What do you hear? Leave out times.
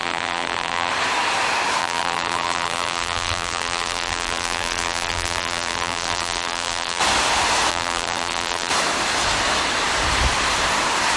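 Boeing 777-300ER's GE90 turbofan engines on final approach and landing, a steady rushing jet noise, with a few short low thumps.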